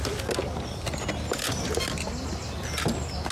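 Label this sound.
boxes handling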